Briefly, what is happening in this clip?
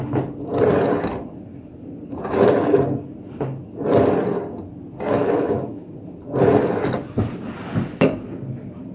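Scratch-built HO-scale brass decapod locomotive chassis run back and forth on the track.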